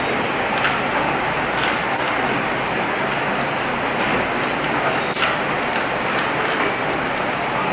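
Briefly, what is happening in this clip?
Rubik's cube being turned by hand, its layers giving faint irregular clicks.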